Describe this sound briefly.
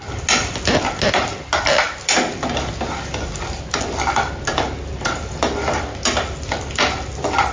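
Peanuts, roasted gram dal and mustard seeds sizzling in a little hot oil in a nonstick kadai, stirred with a steel spoon.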